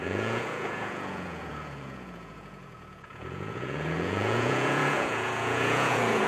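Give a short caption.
Land Rover Discovery 200Tdi's four-cylinder turbodiesel engine revving up and down under load as the 4x4 works a rough dirt trail.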